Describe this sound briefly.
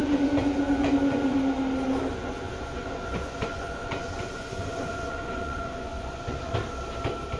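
Seibu 2000 series electric train running: a steady whine whose pitch slowly falls as the train slows, over a low rumble, with the wheels clicking over rail joints.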